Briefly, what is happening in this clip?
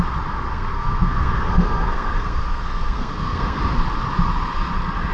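Wind buffeting the microphone outdoors: irregular low rumble over a steady hiss.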